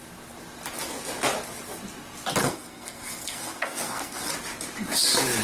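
A cardboard shipping box being slit open with a small blade and its flaps pulled back: a few sharp clicks and scrapes, then crackling cardboard and paper rustling near the end.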